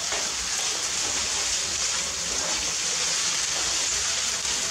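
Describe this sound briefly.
A litter of puppies suckling from their mother: faint wet sucking and smacking clicks, scattered irregularly over a steady hiss.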